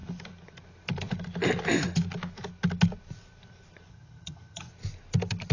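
Typing on a computer keyboard: quick runs of keystrokes in several short bursts with pauses between.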